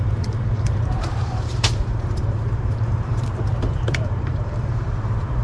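A steady low hum, with light clicks and rustles of tomato stems and leaves as ripe tomatoes are picked off the vines by hand, and one sharper snap about one and a half seconds in.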